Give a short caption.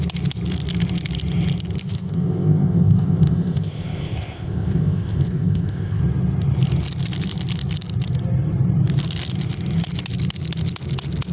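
Plastic candy wrappers crinkling in bursts as hands squeeze and handle a chocolate bar's wrapper, over a steady low rumble.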